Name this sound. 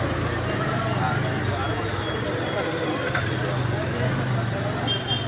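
motorcycle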